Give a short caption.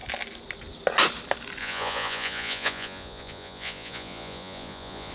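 Coarse gritty potting mix of small stones and grit clicking and rattling in a small ceramic pot as a succulent clump is pressed and settled into it by hand. Scattered sharp clicks.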